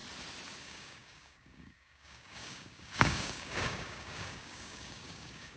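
Tent fabric rustling as it is shaken out and unfolded, with a sharp snap a little after three seconds in as the fabric is flung up and fills with air, and a softer flap just after.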